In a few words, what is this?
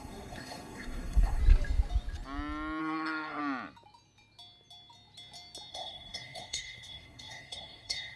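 livestock bell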